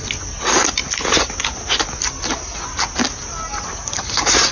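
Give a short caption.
Close-miked chewing and smacking of a person eating.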